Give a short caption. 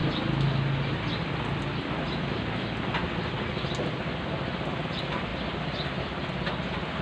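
Steady rain falling on foliage and a wet gravel road, with scattered faint drips.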